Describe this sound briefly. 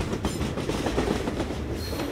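A train running along the track: a steady, mostly low noise that goes on without a break.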